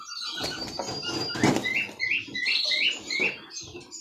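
Canary giving a row of short, squeaky chirps, about three a second, from about one and a half seconds in, as it is caught and held in a hand inside its wire cage, with rustling and light knocks from the struggle.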